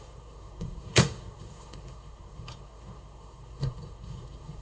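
A few sharp, separate clicks as a plastic pry pick levers the snap-in cover off a smartphone's main board, its clips popping loose; the loudest comes about a second in.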